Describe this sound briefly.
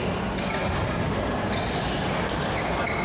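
Badminton rackets smacking a shuttlecock in irregular sharp hits during rallies, with a few short squeaks, over a steady echoing din of a busy badminton hall.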